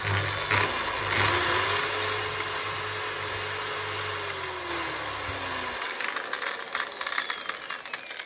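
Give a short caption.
Makita 9227C rotary polisher test-running with no pad after the bearing, rotor, switch and brushes have been replaced.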